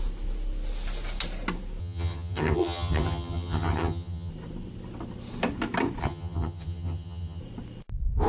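Plastic mesh air filter of a SANG PD12-DAR dehumidifier clicking and knocking as it is slid into its slot in the unit's back, over a low steady hum. About seven and a half seconds in it cuts off abruptly to a loud rushing noise with a deep rumble.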